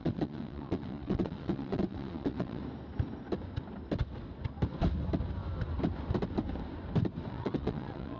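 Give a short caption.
Fireworks display: aerial shells bursting in a rapid series of bangs and crackles over a low rumble.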